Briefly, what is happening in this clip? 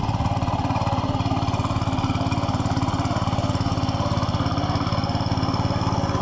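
Forte 1050G walk-behind tiller's petrol engine running steadily under load as its rotary tines churn loose garden soil, growing slowly louder as it comes closer.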